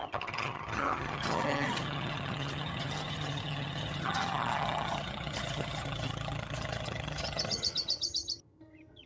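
A small engine running steadily, the engine sound of a model walking tractor, with birds chirping over it. Near the end comes a fast run of high chirps, then the engine cuts out.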